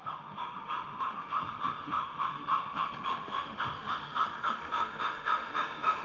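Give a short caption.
OO gauge model locomotive (LNER No. 10000) running on the layout: a steady mechanical whirr of motor and gears.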